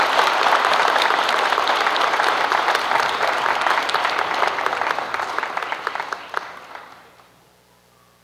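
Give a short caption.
Audience applause for an award winner.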